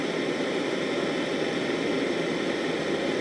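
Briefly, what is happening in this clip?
Gas torch flame burning with a steady hiss while a copper bead on a mandrel is heated in it for torch-fired enamelling.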